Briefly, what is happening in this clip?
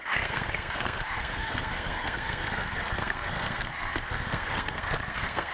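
Onboard-camera sound of an HPI Savage XS Flux brushless RC monster truck running away at speed through long grass, its throttle not cut because the failsafe failed to kick in: loud rushing noise of the motor, drivetrain and tyres in grass, with a whine.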